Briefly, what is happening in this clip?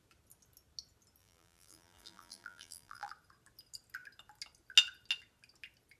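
White vinegar poured from a bottle into a small glass.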